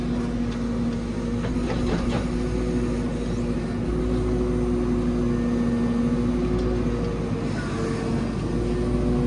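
The JCB 4CX backhoe loader's diesel engine runs steadily under hydraulic work, heard from inside the cab as the backhoe arm swings and tips a load of turf. The engine note holds steady, shifting slightly about three and a half seconds in.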